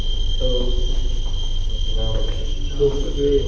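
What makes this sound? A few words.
Geiger counter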